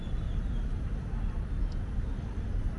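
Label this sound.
outdoor ambience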